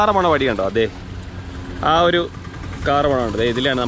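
A man talking, in short phrases with pauses, over a steady low hum.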